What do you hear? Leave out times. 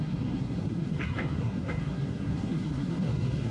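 Road traffic.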